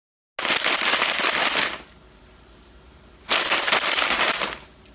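Bag of Temptations cat treats shaken, the hard treats rattling inside the pouch in two bursts of rapid clicking, each about a second and a half long, with a pause between. It is the shake used to call cats to their treats.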